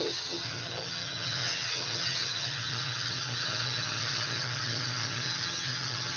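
Angle grinder with a twisted-wire cup brush running steadily, scrubbing rust off a steel bar: a constant motor hum under a dense scratching hiss.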